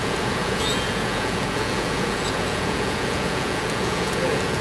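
Steady low rumbling hum of a running machine, with a few faint light clicks of handling.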